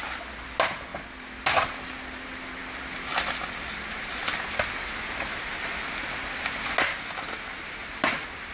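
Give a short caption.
Machete chopping into green bamboo stems: irregular sharp strikes, about twenty in all, some in quick pairs, with a steady high insect drone behind them.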